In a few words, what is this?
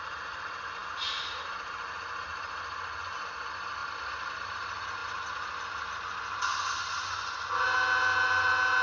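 model locomotive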